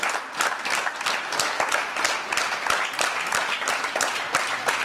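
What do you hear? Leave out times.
Audience applauding steadily, many hands clapping at once, for the cast's curtain-call bows.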